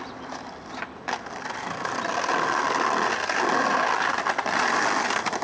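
Skateboard rolling, its wheels rumbling over paving, with sharp clacks of the board snapping and landing about a second in and midway, and a cluster of clacks near the end.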